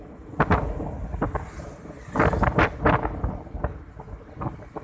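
Wind buffeting the microphone of a moving two-wheeler in irregular gusty thumps, over a steady low road and engine rumble.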